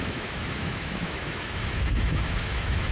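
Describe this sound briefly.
Torrential wind-driven rain of a severe thunderstorm pouring down steadily.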